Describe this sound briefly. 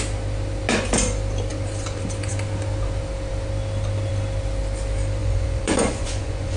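A steady low hum in a kitchen with a kadhai of oil heating on the gas stove. Scattered light clicks and clinks of utensils being handled break through it.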